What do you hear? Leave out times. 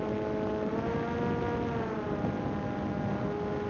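Electric propulsion of a Volantex Ranger 757-3 RC plane, a 3715 brushless outrunner motor turning a 1060 propeller, whining, its pitch stepping up and down several times as the throttle is worked on a landing approach. Strong wind buffets the onboard microphone.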